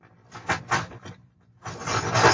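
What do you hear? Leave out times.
Handling clatter.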